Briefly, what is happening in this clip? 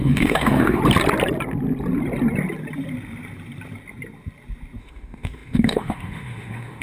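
Scuba regulator breathing heard underwater through the camera housing.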